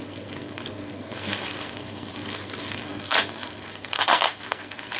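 Bubble-wrap packaging crinkling and tearing as it is pulled open by hand. It is a faint rustle at first, then several sharp rips and crackles in the last two seconds.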